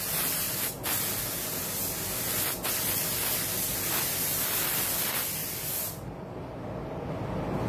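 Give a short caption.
SATA RP spray gun at 2 bar spraying clear coat onto a car's body in long hissing passes.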